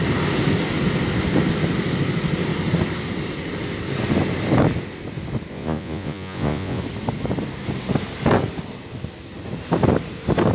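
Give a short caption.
A vehicle's engine running as it travels along a road, under heavy wind buffeting on the microphone.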